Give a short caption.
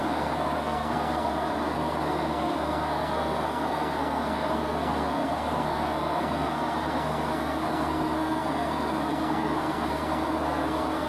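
Lovol 1006TANG six-cylinder natural gas engine running a generator set at a steady speed, with an even, unchanging hum.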